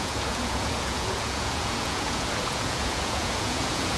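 Steady rushing wind noise buffeting the microphone, with no distinct events.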